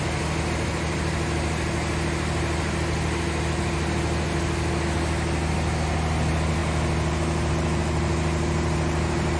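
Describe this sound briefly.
Band sawmill running steadily with a constant mechanical hum, its blade sawing through a large suar (rain tree) log.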